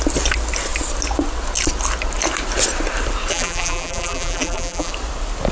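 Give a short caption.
Close-miked eating of soft sponge-and-mousse cake.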